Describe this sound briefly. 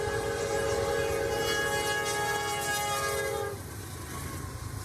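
Norfolk Southern AC44C6M diesel locomotive 4422 sounding its air horn in a steady chord for the grade crossing.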